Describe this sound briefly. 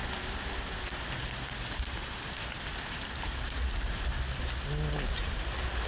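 Cats chewing raw fish at close range: wet crunching with scattered small clicks over a steady hiss.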